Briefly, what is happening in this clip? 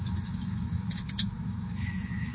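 A truck engine idling, heard from inside the cab as a steady low rumble, with a few faint light clicks.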